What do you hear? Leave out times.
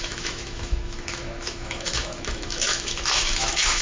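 Foil trading-card pack wrappers crinkling and tearing as packs are opened by hand, in irregular sharp crackles and snaps over a faint steady hum.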